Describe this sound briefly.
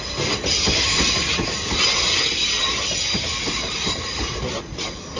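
A c2c Class 357 Electrostar electric train runs through the station, its wheels clicking over rail joints in rapid irregular clicks with a high wheel squeal and rushing hiss.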